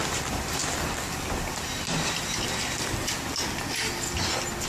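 About half a dozen scattered light clicks and knocks from video production gear (cables, cases, stand) being handled close to the floor.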